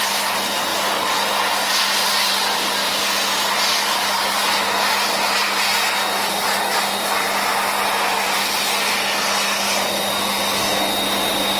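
Wall-mounted electric hand dryer running, a steady rush of blown air over a low motor hum.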